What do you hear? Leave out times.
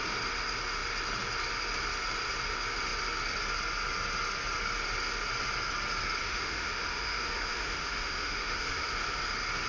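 Yanmar tractor running steadily at road speed, heard from inside its cab: an even engine and drivetrain drone with a steady high-pitched whine over it.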